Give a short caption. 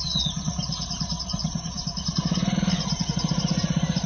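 Roadside ambience: insects buzzing in a steady, pulsing high drone, with birds chirping now and then.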